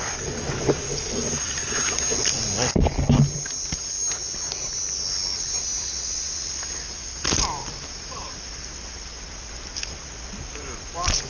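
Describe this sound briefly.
A faint, steady insect buzz.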